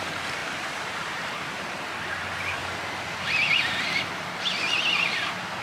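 Fishing reel being wound, a wavering high whirr in short spells from about three and a half seconds in, as slack line is taken up after a bite, over a steady hiss of wind and sea.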